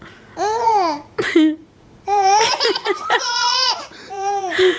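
Baby girl laughing in high-pitched squealing bursts, in three bouts with short pauses, the longest in the middle. She is laughing at a pacifier being pulled out of her mouth.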